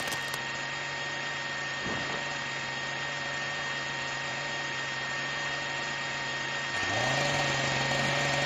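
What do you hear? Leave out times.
Electric hand blender motor spinning up and running with a steady high whine over a low hum.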